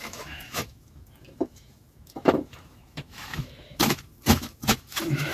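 A run of irregular sharp clicks and knocks, some close together and some spaced out, with a short rustling patch near the end.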